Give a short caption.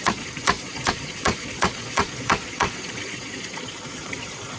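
A steady rushing noise throughout.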